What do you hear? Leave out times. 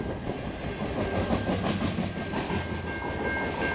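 Freight train of covered hopper cars and flatcars rolling past at a road crossing.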